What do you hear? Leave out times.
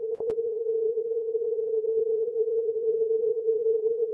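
Shortwave receiver audio from a FlexRadio Flex 6500 set for 40-metre CW through a very narrow filter: a steady tone near 450 Hz, the weak Morse signal peaked just above the band noise.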